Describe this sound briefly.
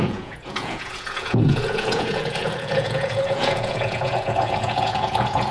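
Water running from the spigot of a stainless steel gravity water filter into a bottle, the pitch rising as the bottle fills.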